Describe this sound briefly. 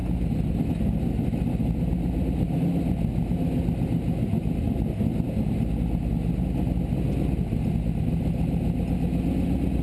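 Formula Offroad buggy's engine, heard from inside the cockpit, revving up and dropping back again and again under hard driving, with knocks and clatters from the car in between.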